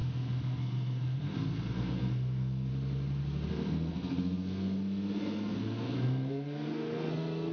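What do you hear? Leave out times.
2008 Ford Mustang's 4.0-litre V6 running through an exhaust with the mufflers removed, revved while standing.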